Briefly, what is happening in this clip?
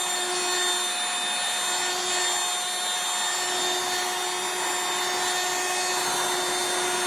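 Dirt Devil Ultra hand vacuum running steadily with a high motor whine.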